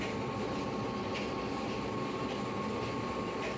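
A steady mechanical drone with a constant high hum, broken by faint light ticks about once a second.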